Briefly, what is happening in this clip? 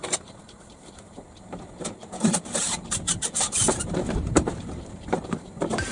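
Coiled copper refrigeration tubing of a homemade evaporator being handled and tied, with pliers at work: scattered clicks, taps and light metallic rattles.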